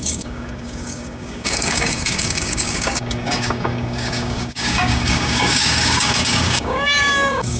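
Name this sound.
cat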